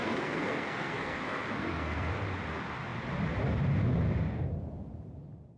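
New Shepard booster's BE-3 rocket engine firing as the booster settles onto the landing pad: a steady rushing rumble that swells deeper about three and a half seconds in, then cuts off about four and a half seconds in and dies away. It is heard as the playback audio of a shared video.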